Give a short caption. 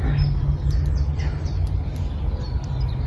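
Birds chirping faintly, short scattered calls over a low steady rumble.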